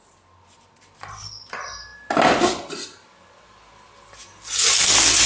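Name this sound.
compost handling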